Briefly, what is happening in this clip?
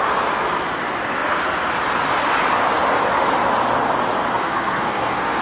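Road traffic on a busy multi-lane street: passing cars make a steady rush that swells and fades.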